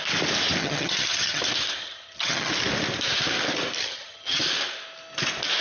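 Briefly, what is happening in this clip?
Small wheeled combat robot driving on a concrete floor, its electric drive running in bursts with jerky starts and stops: the wood-and-metal frame and wheels rattle and clatter, with a few sharp knocks.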